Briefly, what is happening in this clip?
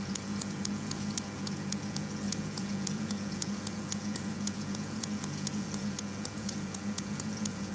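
Aquarium running: a steady low hum from its pump with water trickling and bubbling.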